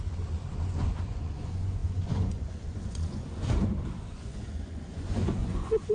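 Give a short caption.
Strong wind with rain hissing against a small boat's fabric canopy at night, rough enough that the boat drags anchor.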